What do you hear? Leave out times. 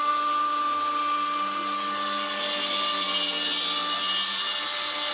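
DeWalt DWP611 router spindle running at about 18,000 rpm on an OpenBuilds Big Ox CNC router, its 1/4-inch carbide end mill cutting into pine, together with a shop vacuum sucking up the chips at the bit. A loud, steady whine made of several held tones over a hiss.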